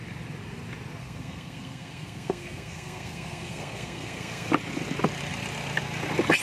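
Sharp taps and knocks as macaques handle a parked scooter's plastic headlight housing, several in the second half, over a steady low hum.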